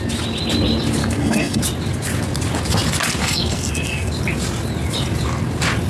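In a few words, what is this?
motor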